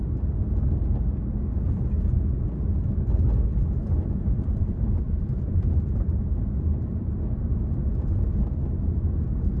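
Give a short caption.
Cabin noise of a Honda Brio hatchback cruising in fourth gear.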